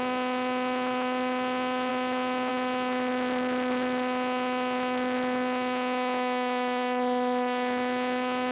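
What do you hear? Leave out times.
RC T-28 model airplane's motor and propeller running at a steady high throttle, heard from a camera on board, a constant hum at one pitch.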